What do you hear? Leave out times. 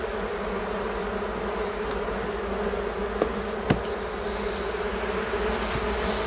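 Honeybee colony in an open hive box humming steadily. A few light clicks of wooden frames and a hive tool being handled break in.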